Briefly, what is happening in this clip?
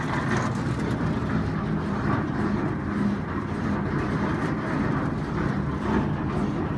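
Tractor diesel engine running steadily at a constant speed, driving a double-worm pugmill through its PTO shaft and belt drive, with the machine's twin augers turning empty.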